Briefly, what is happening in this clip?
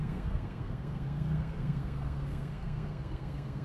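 A motor vehicle's engine running.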